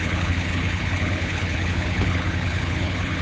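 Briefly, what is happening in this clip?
Heavy machinery engines running steadily.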